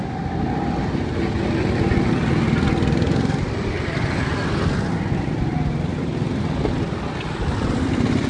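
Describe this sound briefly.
Go-kart engines running as karts drive past on a kart track.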